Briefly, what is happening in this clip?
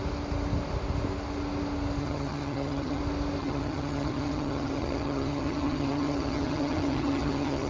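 Liebherr PR 746 crawler dozer's diesel engine working under load as the blade pushes a pile of soil, with a steady whine over a low rumble. It grows louder as the machine comes close.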